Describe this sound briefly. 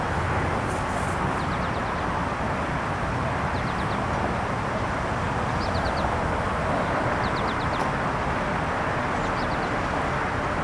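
Steady outdoor traffic and engine noise.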